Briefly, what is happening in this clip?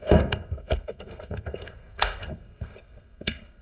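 Hands handling a plastic ECU programming interface box and its cables on a bench: a run of sharp clicks, knocks and scratchy rustling.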